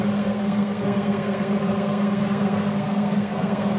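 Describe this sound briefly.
Range-hood exhaust fan running with a steady low hum, over an even hiss of pork belly frying in a hot wok.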